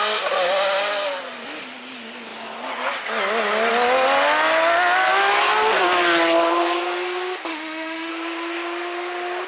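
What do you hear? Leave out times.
Rally cars passing at full throttle one after another, engines revving high. One engine rises steadily in pitch.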